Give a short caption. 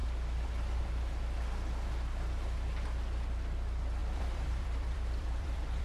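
Motor cruiser's Volvo Penta inboard engine droning steadily under way, with water rushing past the hull.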